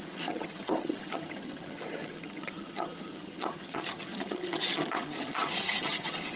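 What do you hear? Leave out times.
Scattered light clicks, taps and rubbing of a clear plastic tub being handled at close range, over a steady low hum.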